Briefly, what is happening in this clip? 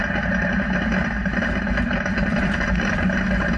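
Rally car engine running hard at stage speed, heard from inside the cabin; loud and steady, with road noise.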